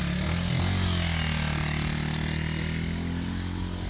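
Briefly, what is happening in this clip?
Motorcycle engine running steadily.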